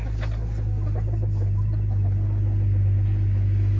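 Low, steady engine-like rumble with a faint steady hum above it, growing a little louder toward the end.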